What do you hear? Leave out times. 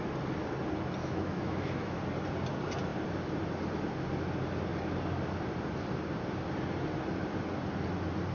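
Steady machine hum with an even rushing noise underneath, unchanging throughout.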